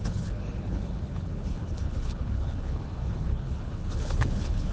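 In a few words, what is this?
cement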